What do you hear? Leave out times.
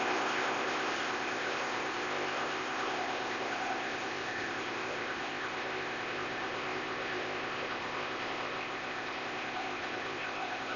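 Gasoline engine of a Woodland Mills portable bandsaw mill running steadily while its band blade cuts through a Douglas fir log.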